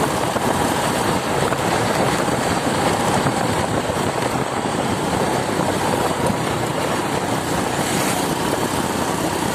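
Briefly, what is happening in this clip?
Motorcycle riding at a steady pace: a constant rush of wind on the microphone and road noise, with the engine running underneath.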